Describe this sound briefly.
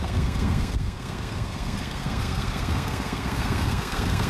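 Go kart's small single-cylinder engine running as the kart drives, its level swelling and easing a little.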